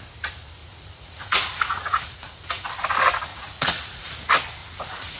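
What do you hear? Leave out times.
Dry dead wood cracking: four sharp snaps as branches are broken, the last the loudest, with leaves and twigs crackling between them.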